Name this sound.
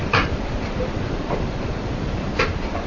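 ticking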